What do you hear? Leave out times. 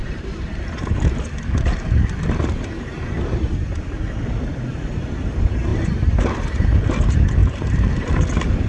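YT Tues downhill mountain bike ridden fast down a dirt trail: knobby tyres rumbling over the dirt, with steady clatter and knocks from the bike over bumps and wind rushing across the camera microphone.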